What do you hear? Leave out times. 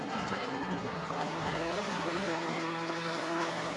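Gyrocopter flying overhead: steady drone of its engine and pusher propeller, with the pitch drifting slowly lower as it banks away.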